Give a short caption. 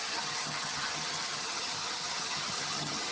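Vacuum cleaner running steadily, its nozzle on a long corrugated hose sucking over the car's floor carpet with an even hiss.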